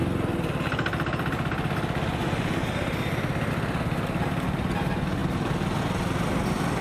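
Motorcycle engine running steadily while riding at cruising speed, heard from on the bike as a fast, even putter.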